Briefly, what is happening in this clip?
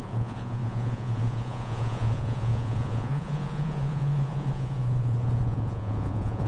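Honda B20 VTEC four-cylinder engine under hard acceleration, heard from inside the cabin.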